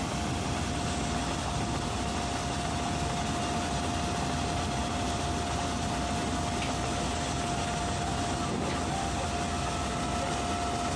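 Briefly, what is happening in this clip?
Combine harvester running.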